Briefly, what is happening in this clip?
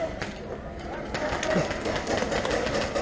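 Paintball markers firing.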